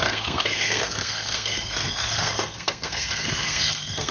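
Tamiya Mini 4WD car running along a plastic two-lane track: a steady whirring, rushing noise from its small electric motor and wheels, with a few short knocks.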